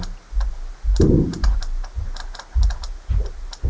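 A pen stylus tapping and clicking on a drawing tablet while handwriting, making irregular light clicks.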